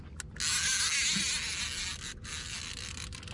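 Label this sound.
fishing reel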